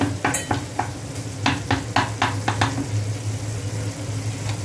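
Wooden spoon stirring chopped tomatoes in a frying pan, knocking against the pan in a quick run of strokes over the first three seconds. The tomatoes sizzle in oil as they cook down into a sauce, over a low steady hum.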